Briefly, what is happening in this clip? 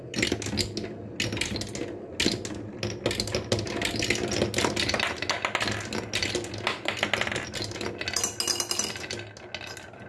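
Marbles rolling and clattering down a wooden marble run: a steady rolling rumble over wooden track with rapid clicks and knocks as they drop through the wooden blocks.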